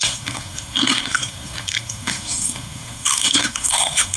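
Crisp crunching of fish-sauce fried macaroni being chewed, in scattered sharp crackles, with a denser run of crackling and clicking about three seconds in as pieces are picked out of a plastic colander.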